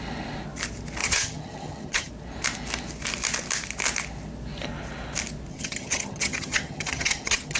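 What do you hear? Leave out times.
A freshly lubricated Moyu YS3 M ball-core 3x3 speed cube being turned fast: irregular bursts of quick plastic clicks and clacks as its layers snap round.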